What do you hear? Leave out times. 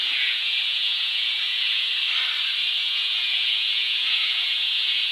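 Flour-coated chicken pieces deep-frying in hot oil in a kadhai: a steady, even sizzle.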